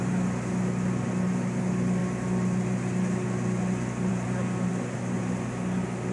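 Sawdust grinding plant running: the grinding machines and cyclone blowers make a loud, steady drone with a low hum that wavers slightly.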